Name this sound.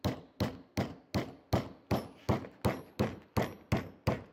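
hammer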